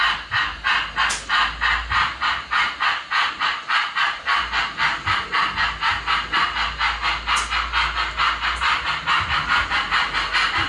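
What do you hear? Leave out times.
Steam-locomotive exhaust chuffs from the factory-fitted LokSound 5 sound decoder of an Accurascale OO-gauge GWR Manor 4-6-0 model, played through its small onboard speaker.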